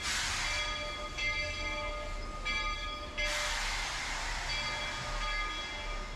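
Walt Disney World Railroad steam locomotive standing at the station. Steam hisses loudly in two bursts, one just after the start and one about three and a half seconds in, and between them come steady tones that stop and start.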